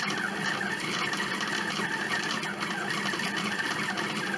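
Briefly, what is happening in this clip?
Monsieur Cuisine Connect kitchen machine's motor kneading bread dough in its knead programme, a steady mechanical running sound.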